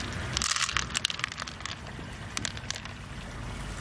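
Low, steady wind rumble on the microphone, with a scattering of light, sharp clicks from handling between about half a second and three seconds in.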